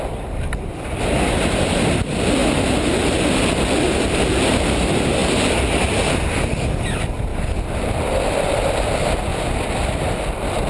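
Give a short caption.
Airflow buffeting a GoPro camera's microphone in paragliding flight: a steady, loud rushing roar that swells and eases a little.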